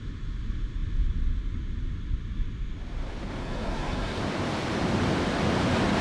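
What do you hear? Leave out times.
High Falls on the Pigeon River, a large waterfall, rushing. For most of the time it is a low, distant rumble with wind on the microphone.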